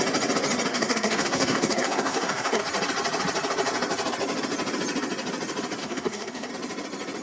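Rail King toy train's small electric motor and gearing running with a fast, even clatter, growing steadily fainter as the train moves away.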